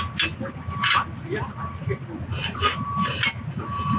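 A one-piece grass root auger's extrusion tool being pressed down, pushing a sandy soil core with grass roots out of the steel sampling tube. It makes a few short, uneven scrapes and rustles.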